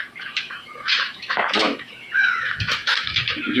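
Scattered faint crinkles and clicks of aluminium foil handled under gloved hands rubbing a mustard-coated pork butt, with brief fragments of voices.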